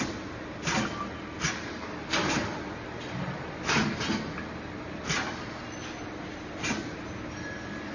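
Pneumatic spot welding machine cycling: about seven short, sharp bursts of air and clacks from its air cylinder, irregularly spaced, over a steady low hum.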